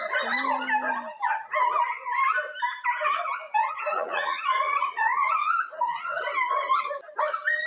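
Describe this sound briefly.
Male dogs fighting over a female, a near-continuous tangle of yelps, howls and barks from several dogs at once.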